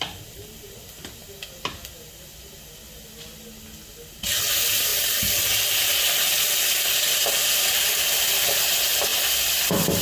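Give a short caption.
Yoghurt-and-lemon-marinated lamb sizzling in hot oil and frying onions in a stainless steel pot.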